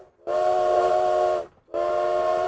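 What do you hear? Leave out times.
Steam locomotive whistle blowing about eighteen blasts in a row, some short and some long, with brief breaks between. Each blast is the same steady chord of several notes and stops cleanly.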